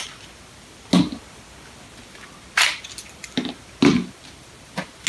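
Scattered clicks and knocks of hands taking the grip off a Baikal Makarov MP-658K CO2 air pistol: the grip screw is undone and the grip is pulled from the frame and set down, with the loudest knock near the end.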